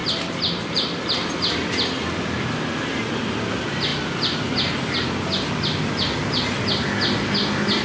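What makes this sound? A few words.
chirping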